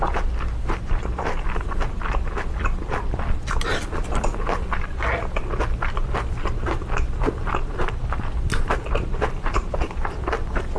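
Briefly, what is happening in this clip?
Close-miked chewing of a mouthful of kimchi fried rice with Spam, flying fish roe and chopped chili peppers: wet chewing with a quick, steady run of small clicks.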